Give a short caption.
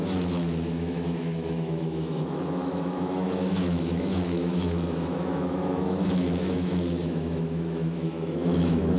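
Several speedway motorcycles' single-cylinder engines revving and running together, their pitch rising and falling.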